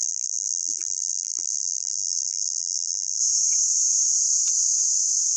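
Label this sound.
insects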